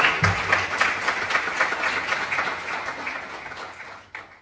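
Audience applauding, the clapping thinning and fading out, with a few last single claps near the end.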